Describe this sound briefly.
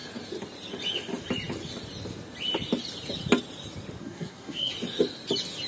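Small birds chirping in short, repeated calls, with scattered light clicks and knocks from hands working at the back of the headlight housing.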